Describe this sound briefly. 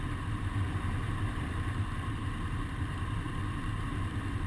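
Zenair CH 701 light aircraft's piston engine idling on the ground, propeller turning, running steadily.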